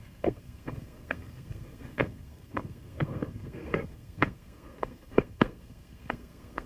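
Footsteps on dirt and loose stones, a dozen or so irregular sharp steps, over a faint low hum.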